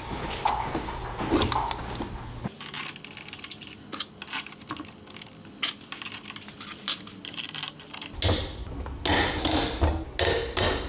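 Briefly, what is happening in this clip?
Metal clinks and light knocks of hand tools and engine parts handled on a workbench during a small four-stroke engine rebuild.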